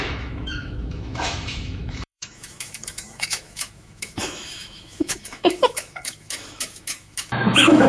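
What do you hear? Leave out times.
Caique parrot sounds across quick clip changes.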